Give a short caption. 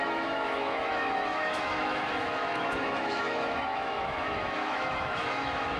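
Change ringing on Liverpool Cathedral's ring of thirteen bells, the heaviest ring in the world (tenor 82 cwt in A♭): an unbroken run of overlapping bell strokes at many pitches.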